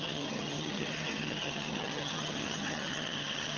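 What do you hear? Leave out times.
Jet engines of a LATAM Airbus A320-family airliner at taxi power close by: a loud, steady rushing whine with no pauses.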